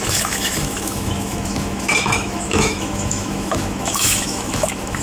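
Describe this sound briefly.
A metal ladle stirring a liquid broth in a stainless steel pot, knocking and clinking against the pot several times.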